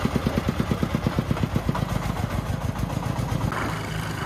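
Single-cylinder diesel engine of a loaded công nông, a homemade three-wheeled dump truck, chugging with a fast, even beat of thumps as it pulls the load. In the last second the beat smooths into a steadier drone.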